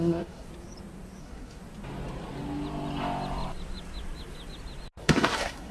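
Elephants giving low, deep calls, twice, the first falling in pitch, with a bird chirping rapidly, about five high chirps a second, over the second call. Near the end the sound cuts out for an instant and gives way to a loud, rough burst.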